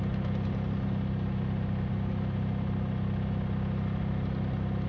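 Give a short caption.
Vintage tractor engine idling steadily close by, an even low running note that does not change in speed or level.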